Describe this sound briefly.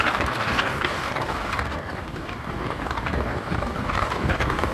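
Road noise of a vehicle driving on a wet road in the rain.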